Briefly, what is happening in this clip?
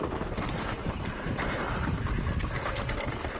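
Mountain bike descending rocky singletrack at speed: tyres rolling and clattering over stone slabs and roots, the bike rattling with each impact, and wind rushing over the rider-mounted microphone.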